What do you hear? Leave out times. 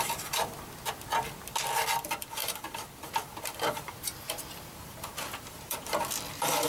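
A circuit board and its wiring being worked into a metal amplifier chassis by hand: irregular clicks, taps and rattles as the board and wires knock and scrape against the chassis.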